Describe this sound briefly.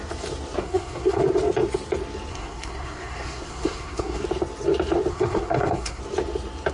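Wooden spatula scraping and tapping against the non-stick plate of an electric omelette maker while being worked under a fried egg, giving small scattered clicks with a few duller knocks.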